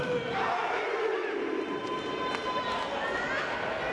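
Crowd shouting and cheering, with loud yells and a rising call rising above the din near the end.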